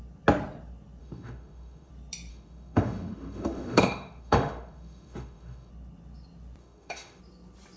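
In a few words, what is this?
kitchenware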